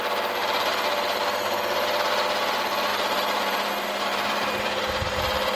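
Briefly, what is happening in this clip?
Milling machine face-mill cutter taking a 50-thousandths facing pass across the top of a rough casting, cutting through its hard scale.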